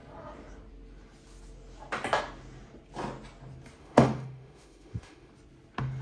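A handful of separate knocks and thuds from hands handling hardware and cables on a desk, the loudest about four seconds in.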